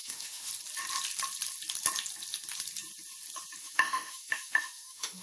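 Cumin seeds sizzling in hot oil in a pan, stirred with a spatula, with several sharp taps of the spatula against the pan.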